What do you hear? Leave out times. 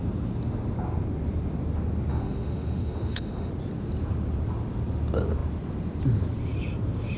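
Spinning reel being handled during a jig retrieve.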